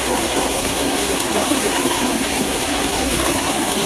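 Shallow stream running steadily over rocks, an even unbroken water noise.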